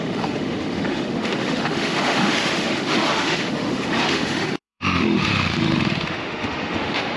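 A motorcycle engine running amid wind noise and rushing water, as a bike is ridden through a shallow stream. The sound cuts out completely for a moment about four and a half seconds in.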